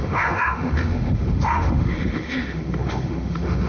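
A dog behind a house gate barking a few short times in the first two seconds, agitated by a small dog being walked past it, over a steady low rumble of street traffic.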